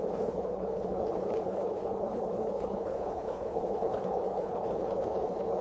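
Tugboat's diesel engine running steadily, heard from above under a heavy, even wash of hiss with a faint low hum.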